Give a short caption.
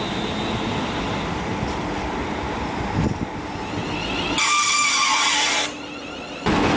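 East Midlands Railway Class 360 Desiro electric multiple units.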